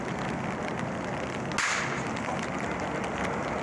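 A training whip cracking once, sharply, a little under two seconds in, as used by a protection-dog decoy to agitate the dog.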